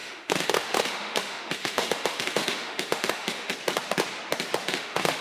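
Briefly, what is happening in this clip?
A barrage of fireworks going off in a dense, rapid string of bangs and crackles.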